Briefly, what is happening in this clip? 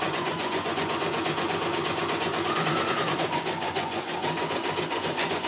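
CNY E900 computerized embroidery machine stitching a design, with fast, even needle strokes.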